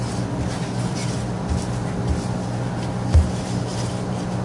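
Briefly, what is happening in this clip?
Wooden rolling pin rolling out yeast dough on a floured granite counter, with soft, regular knocks as it goes back and forth over a steady low hum.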